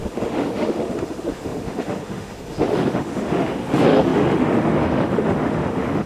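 Wind blowing across the microphone: a rough, uneven rush that grows louder about three seconds in.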